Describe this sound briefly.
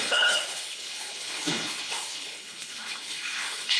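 Butter being spread around the inside of an aluminium cake pan to grease it, with irregular clinks and scrapes of a metal utensil against the pan.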